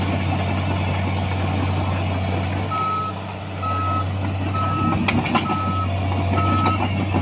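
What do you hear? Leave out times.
A John Deere 750J-II crawler dozer's diesel engine runs steadily under load as the machine works dirt with its blade.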